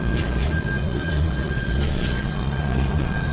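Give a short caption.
A train passes over a level crossing: a low rumble, with the wheels clicking over the rail joints.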